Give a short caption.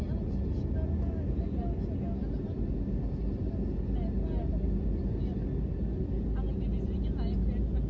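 Cabin sound of an Airbus A321neo on its takeoff roll: loud, steady engine and runway rumble heard from a seat beside the wing.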